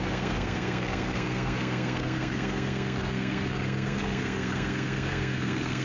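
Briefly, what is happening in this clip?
Diesel tractor engine running hard under heavy load while pulling a weight-transfer sled, its pitch holding high with slight dips and rises.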